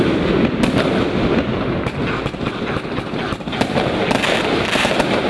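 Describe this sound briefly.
A 116-shot category F3 fireworks cake firing in a rapid, unbroken volley.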